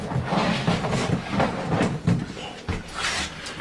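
Irregular knocks, scrapes and rustles of a lid being lifted off a homemade aeroponic container.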